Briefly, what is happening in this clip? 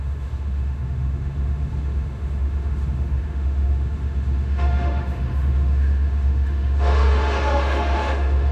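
Air horn of an approaching freight train's SD70M-2 diesel locomotives.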